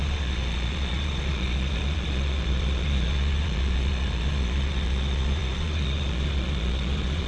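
Cessna 172SP Skyhawk in flight heard from inside the cockpit: its four-cylinder Lycoming engine and propeller make a steady drone, with wind rushing over the airframe.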